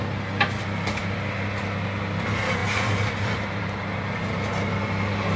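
Steady hum of a preheated electric oven running, with a few light metallic clinks as metal skewers are set on the oven's wire rack, about a second in and again near the end.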